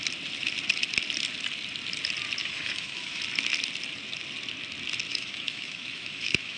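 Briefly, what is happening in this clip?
Freezing rain pattering steadily on a bald eagle nest: a dense, even hiss full of tiny ticks.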